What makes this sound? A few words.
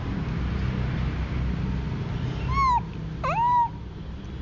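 monkey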